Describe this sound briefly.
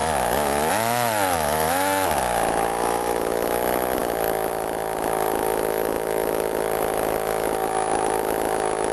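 Sachs Dolmar 120 Super two-stroke chainsaw idling steadily.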